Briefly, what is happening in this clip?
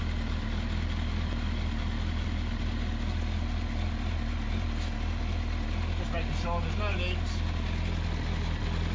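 Kawasaki ZX-10R inline-four engine idling steadily on fresh oil, run after a clutch change to check for leaks.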